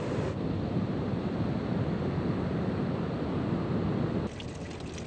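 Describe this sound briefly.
Steady rushing of moving water, changing abruptly in tone and level several times.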